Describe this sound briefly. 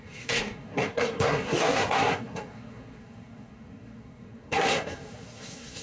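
Dishes being handled and set down on a kitchen counter.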